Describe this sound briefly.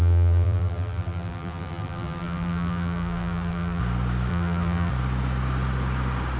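Honda CR-Z Mugen RZ's four-cylinder engine and road noise heard from inside the cabin while driving.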